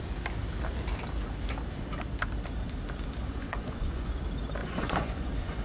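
Scattered light clicks and ticks at irregular intervals over a low steady rumble, with a slightly louder click a little after four and a half seconds in.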